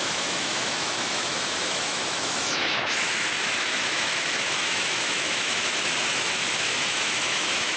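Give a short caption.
Waterfall rushing, a steady even roar.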